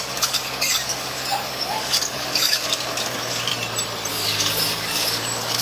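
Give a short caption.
Heavy diesel construction machinery running steadily under load: a constant low engine drone with scattered knocks and noisy scraping on top.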